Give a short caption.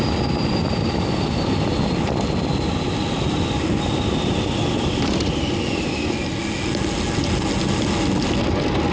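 Steady rush of wind over the microphone, with tyre noise, from a road bicycle descending at about 35 mph.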